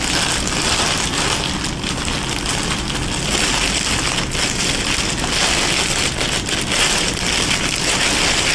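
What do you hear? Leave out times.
Thin disposable plastic gloves crinkling faintly and irregularly as gloved hands pull them on and squeeze seasoned rice into rice balls.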